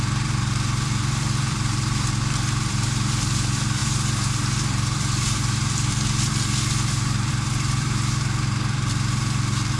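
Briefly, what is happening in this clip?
Engine on a firefighting crawler rig running steadily at constant speed while it pumps water, with a faint hiss of water spray from the hose nozzle.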